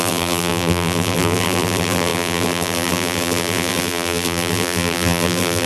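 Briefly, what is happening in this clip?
Emery Thompson 12-quart batch freezer running steadily while frozen ice cream is drawn out through its open discharge door.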